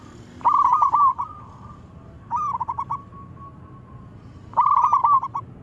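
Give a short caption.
Zebra dove cooing.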